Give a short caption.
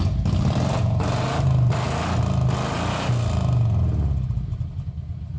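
Mitsubishi Colt T120's four-cylinder petrol engine running loud and uneven with its mufflers off, revving up and down with rapid irregular pops through the open exhaust while its carburettor is dosed with cleaner spray.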